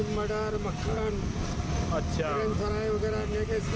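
Voices talking, too unclear for the words to be made out, over the steady rumble of road and wind noise from a moving open battery-powered rickshaw in city traffic.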